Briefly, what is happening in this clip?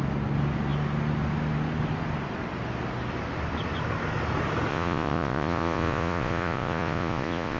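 Steady road-traffic noise with a low engine hum, over the hiss of a shallow stream running among rocks.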